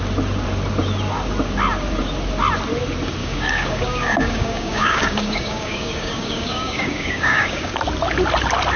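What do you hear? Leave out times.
Birds calling in the background.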